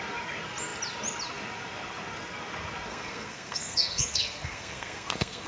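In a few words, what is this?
bird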